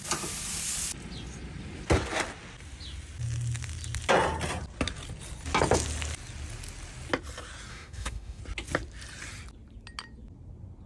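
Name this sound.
steak sizzling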